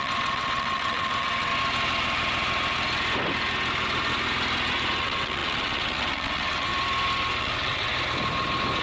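Caterpillar 950H wheel loader's C7 six-cylinder diesel engine running steadily, with a steady high whine over it. The engine is misfiring and down on power, which the mechanic puts down to one injector being loose or damaged inside.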